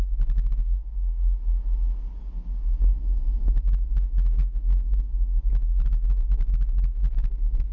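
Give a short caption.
Heavy low rumble of a vehicle driving, picked up by a camera mounted on its hood, with wind and vibration on the microphone and many small knocks and rattles.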